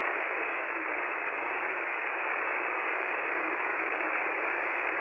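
Steady radio static hiss from a remote SDR receiver tuned to single-sideband on 7.188 MHz, cutting in suddenly and band-limited to a narrow voice-width passband. No voice can be picked out of the noise.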